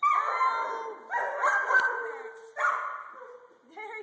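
Hound puppy barking three times, each bark sudden and drawn out, fading over about a second, with a sharp click about halfway through.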